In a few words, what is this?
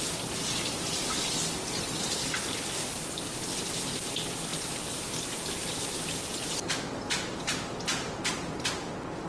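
water tap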